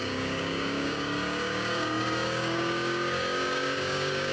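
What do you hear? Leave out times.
2016 Camaro SS 6.2-litre V8 revving hard under load on a chassis dyno through a 3-inch cat-back exhaust with an X-pipe and straight-through MWA mufflers.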